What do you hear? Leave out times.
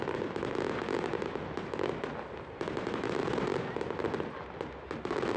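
Fireworks display.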